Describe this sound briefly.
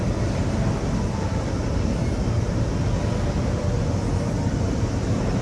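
Steady low rumble of a ship's engines running under way, even and unbroken.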